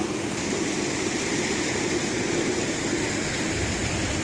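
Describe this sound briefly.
Steady rushing of a stream's flowing water.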